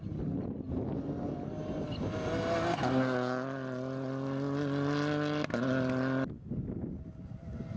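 Ford Fiesta rally car's engine running hard at high revs on a gravel stage. It holds a steady pitch with a brief break about five and a half seconds in, drops off suddenly, then builds again as the car approaches near the end.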